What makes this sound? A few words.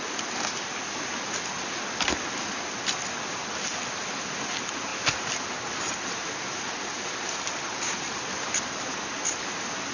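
forest ambience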